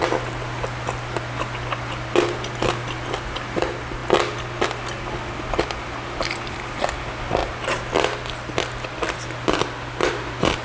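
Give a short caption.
Close-up chewing of charcoal-grilled pork belly (liempo) and rice: irregular sharp crunches and wet mouth smacks, bunched into clusters of rapid bites.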